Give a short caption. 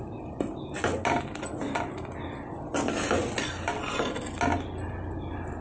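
Metal ladle stirring simmering milk and vermicelli in a pan, clinking and scraping against the pan in irregular knocks, over a low steady hum.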